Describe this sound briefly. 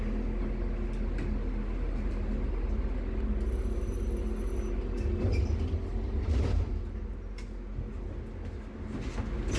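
Konstal 105Na tram under way, heard from inside the car: a steady hum from the traction motors over the rumble of the wheels on the rails.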